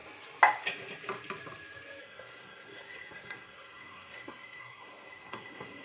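Stainless steel bowl clanking once sharply against a steel plate as fried potato pieces are tipped into the marinade, with a faint metallic ring after it. Then quieter handling and a few light knocks as the potatoes are mixed by hand in the plate.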